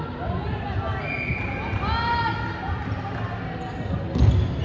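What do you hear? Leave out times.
Indoor volleyball rally in a large hall.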